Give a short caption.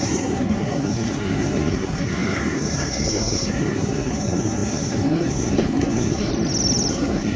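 Steady outdoor background noise.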